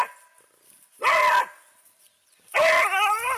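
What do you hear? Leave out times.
Puppy barking.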